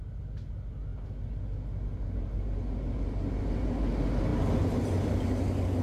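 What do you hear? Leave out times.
State Railway of Thailand diesel-hauled passenger train pulling into the station along the platform.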